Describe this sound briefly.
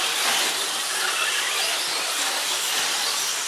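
Several 2wd short-course RC trucks racing on a dirt track: a continuous high-pitched whine of motors rising and falling with the throttle, mixed with hissing from the tyres, and a few sharp knocks.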